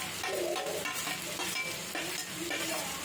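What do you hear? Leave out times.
Chopped vegetables sizzling in oil in a frying pan, with a run of sharp clicks and scrapes of a metal spoon against a steel bowl and the pan as chopped ginger is tipped in.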